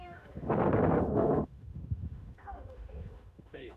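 High-pitched child's voice calling out in short, wavering, falling cries, with a loud rush of noise lasting under a second about a second in.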